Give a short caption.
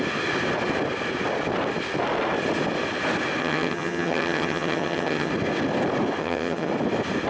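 Container freight train's loaded flat wagons passing at speed close by, a steady rumble and clatter of wheels on rails. A steady high-pitched ringing runs over it.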